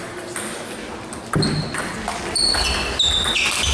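Table tennis doubles rally: the ball ticking off bats and table, with a sharp louder knock about one and a half seconds in. Several short high squeaks of players' shoes on the hall floor follow as they move around the table.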